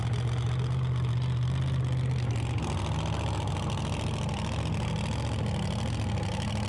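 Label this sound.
truck engine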